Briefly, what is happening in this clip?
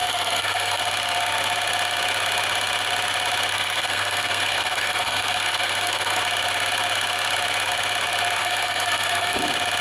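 A small machine running steadily.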